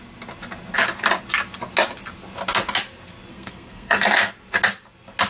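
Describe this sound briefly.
Clunky mechanical clicks of 1970s Panasonic portable cassette recorders being handled: a piano-key control snapping down, the cassette door opening, a cassette clattering in and the door clacking shut, about ten separate clicks and knocks.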